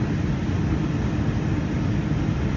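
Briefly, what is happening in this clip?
Boeing 757-200 cabin noise heard from a window seat beside the wing: the turbofan engines and airflow over the fuselage make a steady, unchanging deep rumble, with faint steady tones above it, as the airliner descends.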